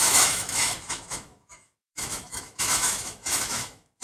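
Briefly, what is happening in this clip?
Trampoline being bounced on.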